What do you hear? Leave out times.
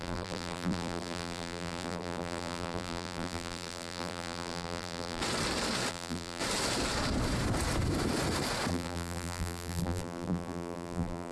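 Steady hiss of rain and wind during a thunderstorm.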